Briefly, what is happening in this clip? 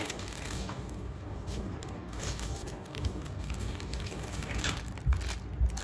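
Clear plastic packaging crinkling as it is handled and lifted out of a cardboard gift box, in irregular crackles and rustles.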